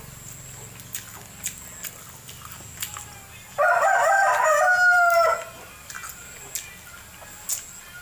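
A rooster crows once, loud, about four seconds in, lasting under two seconds and ending on a drawn-out, slightly falling note. Around it are faint, scattered clicks of eating with the hands.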